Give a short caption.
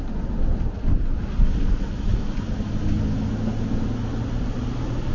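Camper van driving on a rural road, heard from inside the cab: a steady engine and road rumble with wind noise.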